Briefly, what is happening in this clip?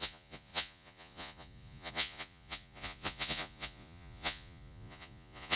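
Chinared Flashback Category 1 firework burning and letting off a rapid, irregular string of sharp cracks.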